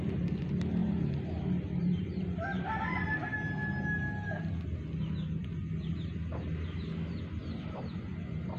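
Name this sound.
rooster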